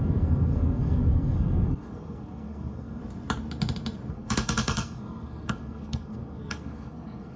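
A loud low rumble that cuts off abruptly about one and a half seconds in, then light sharp clicks and taps, with a quick run of rapid clicks about four and a half seconds in and a few single clicks after.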